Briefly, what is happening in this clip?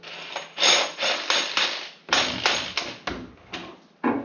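Irregular sharp knocks and metallic scraping of a tool worked against the spring-preload adjuster ring of a Polaris Ranger 1000's front coilover shock, turned without a proper hook wrench.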